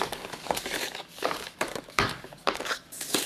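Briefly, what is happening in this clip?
Rustling and crinkling of a takeout bag and cardboard food boxes being unpacked, with irregular taps and knocks as boxes and cups are set down on a table.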